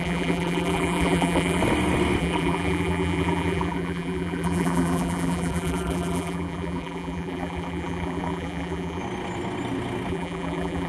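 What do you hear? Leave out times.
Detroit Diesel Series 60 engine of an MCI D4000 coach, heard from inside the bus.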